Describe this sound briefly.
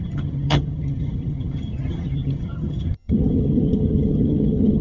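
Airliner cabin din with passenger voices and a few sharp clicks.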